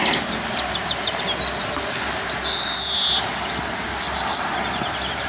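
A songbird repeating a short, high, arched whistle about every three seconds, with quick twittering ticks between the phrases. A brief scuffing noise sounds at the very start.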